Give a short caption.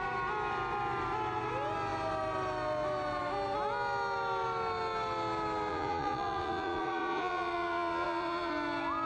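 Several fire apparatus sirens sounding together.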